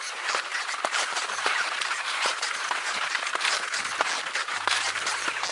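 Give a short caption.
Skis and ski poles crunching and scraping over crusty snow while skiing at a brisk pace: a dense, steady crackle full of sharp little clicks.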